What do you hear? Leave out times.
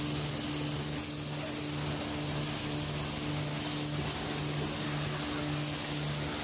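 A car-wash high-pressure washer running: a steady pump hum under the hiss of the water jet spraying onto a person and the wet pavement.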